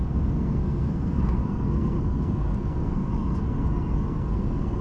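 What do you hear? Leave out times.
Cabin noise inside a Boeing 737-800: the steady low rumble of its CFM56 engines and air conditioning, with a faint steady hum.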